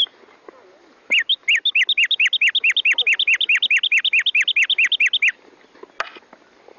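Black-striped sparrow (tumba yegua) singing: one short note, then a loud, fast run of identical down-slurred whistles, about nine a second for some four seconds, which stops abruptly. A single sharp click follows near the end.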